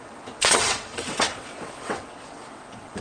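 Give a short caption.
Cordless brad nailer firing nails into the wooden shelf trim.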